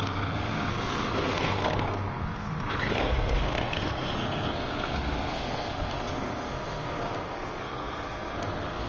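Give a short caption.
Radio-controlled short-course truck driving over gravel.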